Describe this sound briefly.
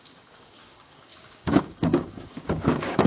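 Heavy steel tools knocking and rattling against each other in a toolbox drawer.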